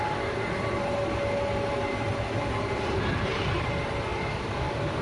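Steady rumbling machine noise with a few held tones over it, swelling slightly about three and a half seconds in.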